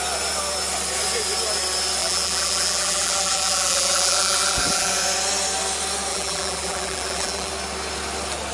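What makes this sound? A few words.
crowd voices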